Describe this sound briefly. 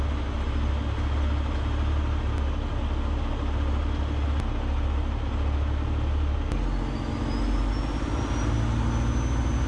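Peterbilt semi truck's diesel engine running steadily at low speed as the loaded car hauler maneuvers.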